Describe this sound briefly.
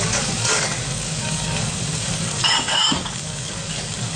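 Slice of breaded wagyu beef cutlet sizzling steadily on a hot plate.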